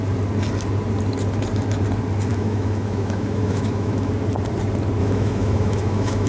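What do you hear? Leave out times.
Lotte Xylitol gum's silver foil wrapper faintly crinkling and crackling as fingers fold and crease it, in scattered small clicks, over a steady low hum.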